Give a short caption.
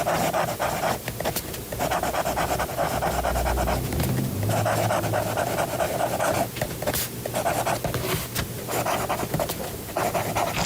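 Pelikan M600 fountain pen's 14-karat gold medium nib writing on paper: faint scratching in short stretches, one word or stroke group at a time, with brief pauses between.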